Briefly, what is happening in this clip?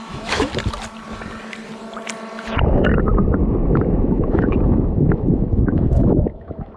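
River water heard underwater: a muffled hum with a few clicks.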